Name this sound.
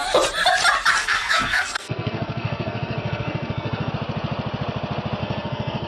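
lawn mower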